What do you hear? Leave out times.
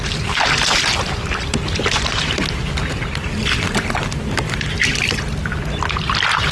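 Bare feet wading and sloshing through ankle-deep muddy water, with hands splashing into the mud, in short irregular splashes at uneven intervals.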